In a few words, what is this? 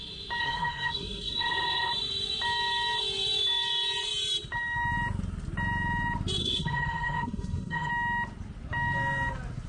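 level crossing alarm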